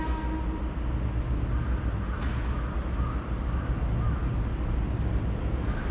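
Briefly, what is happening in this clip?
Tokyu Toyoko Line electric commuter train running along the track: a steady low rumble with faint whining tones that come and go.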